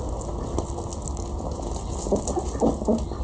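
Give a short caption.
Paws of a young Barbet dog and small hooves of an Ouessant lamb crunching and scuffling on gravel as the two play, in irregular quick runs of steps. A couple of brief rustles come in among them.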